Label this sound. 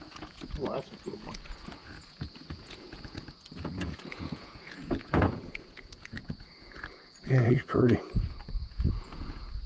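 insects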